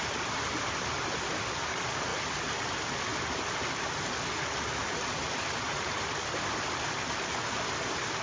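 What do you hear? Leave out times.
Small garden waterfall pouring over stone ledges into a pool: a steady rush and splash of falling water.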